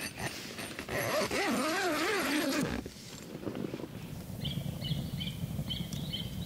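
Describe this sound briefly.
A loud animal call.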